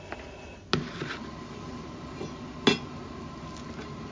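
Kitchen utensils knocking: a light tap of a knife on a wooden cutting board near the start, then two sharp clinks about two seconds apart, the second the loudest.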